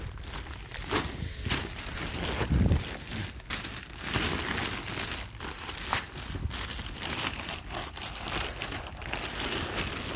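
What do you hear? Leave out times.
Granular fertilizer being flung by hand around the base of a fruit tree, the granules landing on leaves and soil as a dense spray of small ticks and rustles, with a few dull thumps of steps or handling among the undergrowth.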